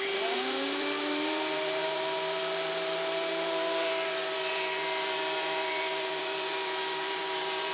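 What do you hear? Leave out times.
A benchtop planer-thicknesser and the shop vacuum on its dust port run together, loud and steady, while boards are fed through to plane them to thickness.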